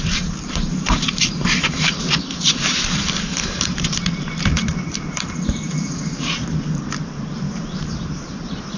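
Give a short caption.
Electrical tape being pulled off the roll and wrapped around wiring by hand: irregular crackling tears and handling rustles.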